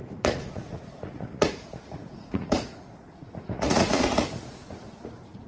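Fireworks going off: three sharp bangs about a second apart, then a longer, louder burst about four seconds in.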